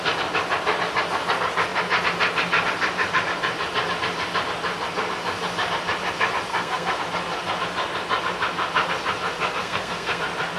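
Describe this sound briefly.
Stack talk of D&RGW K-36 No. 482, a narrow-gauge 2-8-2 steam locomotive, working up the line toward the siding.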